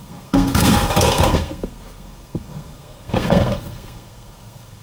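Philips Essential Airfryer XL's basket being slid back into the fryer: a rattling, scraping slide lasting about a second, then a shorter rattle a couple of seconds later.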